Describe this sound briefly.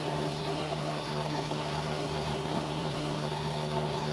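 An engine running at a steady, unchanging speed: a constant hum that neither rises nor falls in pitch.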